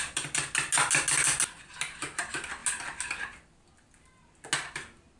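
Metal spoon stirring milk in a ceramic mug, clicking rapidly against the sides to dissolve sugar. The clicking thins out and stops about three and a half seconds in, with one more tap a second later.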